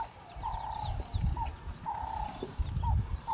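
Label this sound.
bird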